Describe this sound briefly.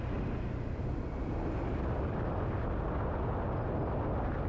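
Vehicle engine running steadily while riding, with wind rushing over the microphone.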